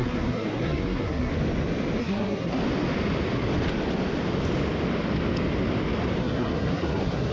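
Steady rush of a mountain stream running over rocks and a small cascade, with a few faint ticks over it.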